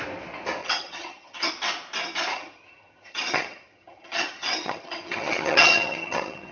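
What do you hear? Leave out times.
Hakata diesel generator being started by hand without catching.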